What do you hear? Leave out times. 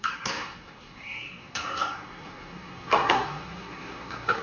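Clinks and knocks of a spoon, a small plate and a blender jar as green chillies are spooned into the jar and its lid is fitted: a string of sharp separate taps, a few ringing briefly.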